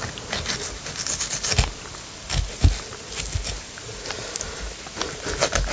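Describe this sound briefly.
Knife cutting through a raw fish's flesh and small bones.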